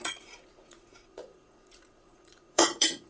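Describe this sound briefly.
Metal spoon clinking against a ceramic plate.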